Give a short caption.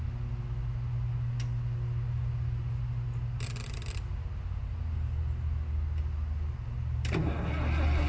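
Caterpillar D4 7U crawler tractor's engine running with a low rumble.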